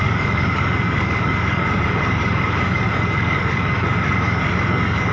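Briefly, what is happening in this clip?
Engine idling steadily, with two constant high-pitched whines over a low, even running noise.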